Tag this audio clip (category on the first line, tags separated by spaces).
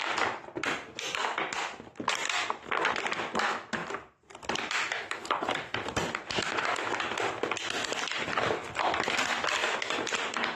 Sound effects > Objects / House appliances
plastic-detonations plastic-out Plastic-recycling